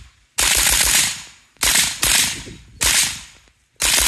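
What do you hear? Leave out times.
Arsenal SAM7K-55 AK-pattern firearm firing rapid strings of shots.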